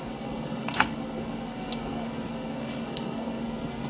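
A few short clicks from a computer's input devices, the one about a second in the loudest and two fainter ones later, over a steady low hum.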